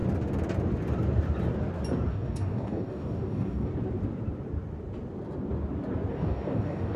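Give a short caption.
Tilt-A-Whirl ride running with riders aboard: a steady rumble and rattle of the car and ride machinery turning.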